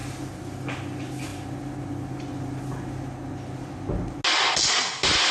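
Tap water running into a stainless steel pot of fish in a sink: a low steady hum at first, then near the end loud splashing rush of water in several abrupt bursts.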